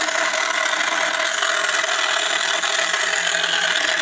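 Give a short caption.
Toy car's small electric motor and plastic gear train running steadily with an even whine, its wheels spinning.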